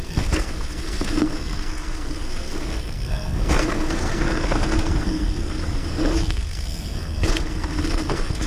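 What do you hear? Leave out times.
Mountain bike ridden fast down a dirt forest trail: heavy wind rumble on the camera, tyres on dirt, and sharp rattles and knocks over bumps. A steady buzzing hum comes and goes, dropping out several times.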